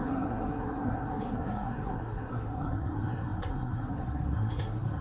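Darley Model 2 outdoor warning siren winding down at the end of a tornado siren test: a chord of tones slowly falling in pitch and fading. A low rumble and a few faint clicks sit underneath.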